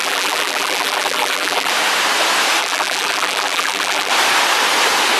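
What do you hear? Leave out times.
Steady rush of water from a mountain stream, with a few faint ticks over it.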